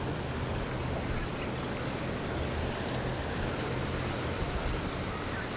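Steady wash of ocean surf, with wind rumbling on the microphone.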